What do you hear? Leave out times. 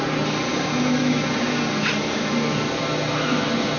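Hydraulic power unit of a 1999 Cincinnati 60-ton CNC press brake running with a steady hum.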